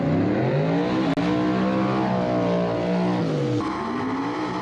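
Mustang drag car's engine revving up, holding high revs for a couple of seconds, then dropping back near the end to a lower steady pitch.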